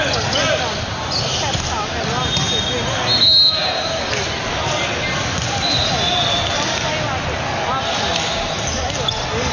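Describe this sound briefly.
Busy indoor volleyball hall: many voices talking over each other, volleyballs being hit and bouncing, and athletic shoes squeaking on the hardwood courts.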